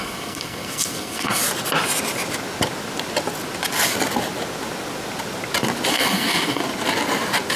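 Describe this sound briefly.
Folded slips of paper being handled and unfolded close to the microphone.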